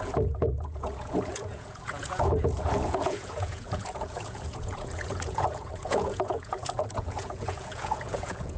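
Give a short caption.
Wind buffeting the microphone in uneven gusts aboard a small outrigger boat, with choppy water slapping against the hull and outrigger.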